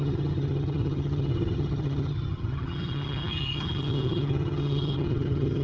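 Motorcycle engine running steadily as the bike is ridden, a low pulsing hum, starting after a brief dropout at the very beginning. A few faint high-pitched tones come in around the middle.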